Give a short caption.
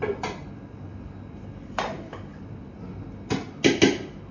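Metal spoon scraping and clinking against a pressure cooker and a steel plate as rice is scooped out and served. Irregular sharp clinks with brief ringing.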